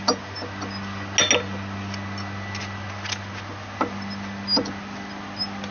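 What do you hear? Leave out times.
Scattered light metallic clicks and clinks of steel shim washers and the split generator pulley half being handled and slid onto the pulley shaft of an air-cooled VW Beetle engine, with a few sharper knocks, over a steady low hum.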